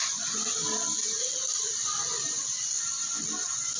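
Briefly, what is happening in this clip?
Gram-flour-coated okra strips deep-frying in hot oil.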